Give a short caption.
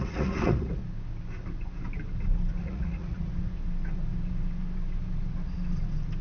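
Steady low hum of a boat's outboard motor.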